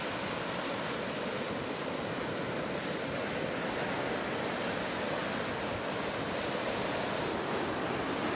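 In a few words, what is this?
ocean waves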